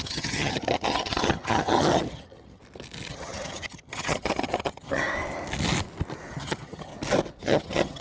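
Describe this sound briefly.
Padded hook-and-loop dividers being pulled out of a rolling camera case.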